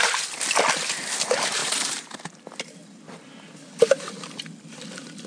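A metal scoop scrapes and sloshes slush and broken ice out of a hole in lake ice. The scraping stops about two seconds in. After that a kettle is lowered into the hole's water, with faint sloshing and a couple of light clinks.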